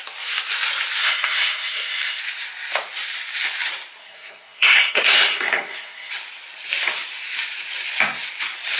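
Paper tissue rustling and rubbing against a plastic shower gel bottle as leaked gel is wiped off the cap. About five seconds in come two loud, sharp crackles, followed by a few small clicks.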